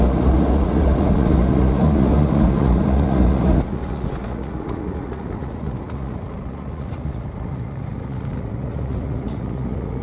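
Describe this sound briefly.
A van engine runs steadily, heard across several spliced shots.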